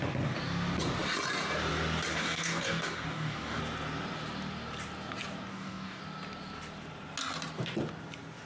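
Metal ladle clinking and knocking against the side of a steel cooking pot as it stirs soup. There is a cluster of clinks in the first few seconds and another short burst of them near the end.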